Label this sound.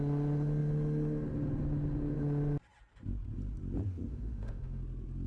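motorcycle engine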